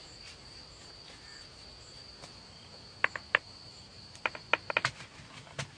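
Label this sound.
insect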